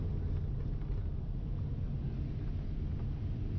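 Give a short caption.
Tour bus engine and road noise heard from inside the cabin: a steady low rumble.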